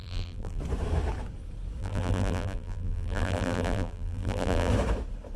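Jeep Grand Cherokee engine working under load as it crawls up a steep rock ledge, a steady low rumble, with repeated bursts of scraping and grinding as the tyres and wheels scrub against the rock.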